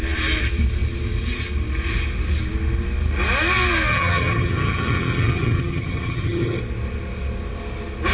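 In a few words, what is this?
motorcycle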